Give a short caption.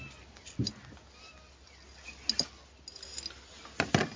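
A thin iron rod working inside a glass bottle: faint, irregular clicks and clinks of metal and small parts against the glass, with a few louder taps now and then.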